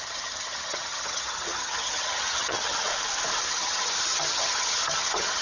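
Tomato passata sizzling steadily as it is poured into a hot sauté pan of butter-sautéed shallots and garlic. A few short light knocks come from a wooden spoon scraping the passata out of a glass container.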